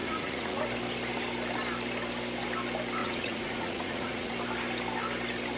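Steady background noise in a room: an even hiss under a constant low hum, with no distinct events.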